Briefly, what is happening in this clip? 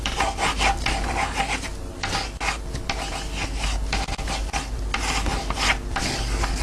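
A pen scratching across paper as it draws lines, with dry rubbing broken by frequent sharp ticks.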